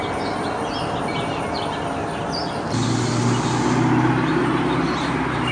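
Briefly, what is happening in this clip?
Small birds chirping over steady outdoor background noise.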